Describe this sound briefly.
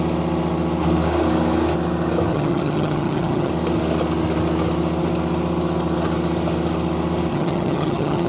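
John Deere 1025R compact tractor's three-cylinder diesel running at a steady speed while it drives a PTO flail mower.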